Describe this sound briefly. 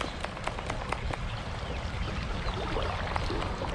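Shallow creek water splashing and trickling close by.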